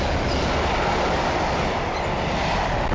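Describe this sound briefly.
Long mixed freight train approaching and passing close by at speed.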